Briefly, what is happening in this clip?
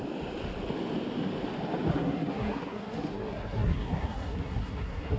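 Sea surf washing against rocks, rising and falling in surges, with wind rumbling on the microphone.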